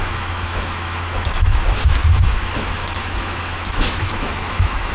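Scattered sharp clicks of a computer mouse, a handful over several seconds, with a few dull low knocks about one to two seconds in and again near the end.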